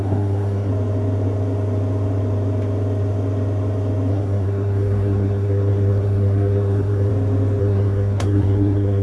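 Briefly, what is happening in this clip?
A steady low hum with several faint steady tones above it.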